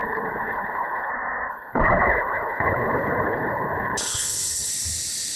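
Air rifle fired once about one and a half seconds in: a single sharp shot with a short tail, followed a second later by a faint click. A steady hiss runs underneath.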